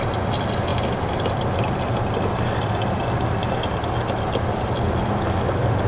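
Hot water being poured from a kettle into a narrow-necked plastic bottle: a faint, steady trickle.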